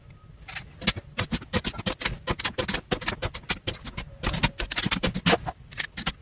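Torque wrench ratcheting in quick, irregular runs of sharp clicks as cylinder head bolts on a two-stroke twin are run down on the last pass of the tightening sequence.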